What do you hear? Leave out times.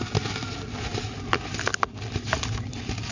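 Dry, powdery grey lumps crumbled and squeezed by hand over a plastic basin: an irregular gritty crunching and crackling, with scattered sharp little cracks as pieces break apart.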